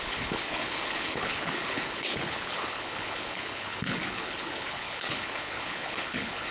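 Hiker's steps up a wet rocky stream bed: sharp clicks about once a second as trekking-pole tips and boots strike the rock, over a steady hiss of water trickling over the rocks.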